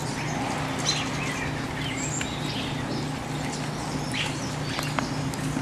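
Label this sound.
bird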